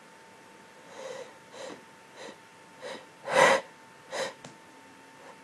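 A woman's short, breathy gasps and snorts in the build-up of a sneeze during a sneeze fit: six quick catching breaths a little over half a second apart, the fifth the loudest.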